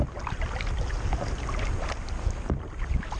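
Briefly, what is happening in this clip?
Sea kayak under paddle.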